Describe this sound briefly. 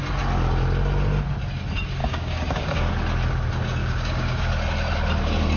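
Fendt 308 LSA tractor's diesel engine running while pulling a grassland harrow, heard from inside the cab, with mechanical rattling alongside.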